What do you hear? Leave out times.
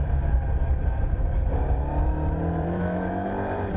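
Ford Escort Mk1 rally car's engine heard from inside the cabin, revving hard and falling back over and over as the car accelerates, brakes and shifts through a run of corners.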